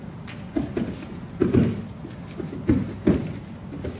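A handful of dull thumps from two wrestlers' bare feet and bodies on foam mats as they close in and grip up; the loudest come just under two seconds in and again a little past three seconds.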